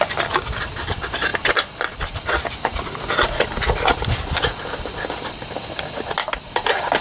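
Scattered, irregular small clicks and scratches of handling noise.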